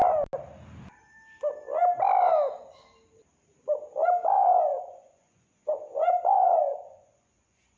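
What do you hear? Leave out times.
Spotted dove (tekukur) cooing.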